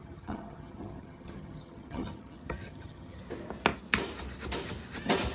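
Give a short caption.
Food being prepared by hand.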